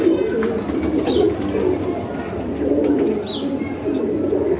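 Domestic pigeons cooing in phrases that repeat through the clip, with three short high falling chirps about two seconds apart.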